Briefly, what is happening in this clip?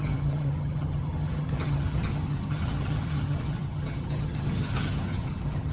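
Alexander Dennis Enviro350H hybrid bus heard from inside while driving.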